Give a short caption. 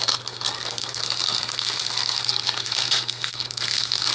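Clear plastic bag crinkling continuously with dense, irregular crackles as fingers pick it open.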